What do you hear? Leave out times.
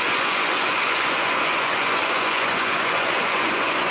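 Simplex 0-6-0 5-inch gauge live steam tank locomotive pulling away.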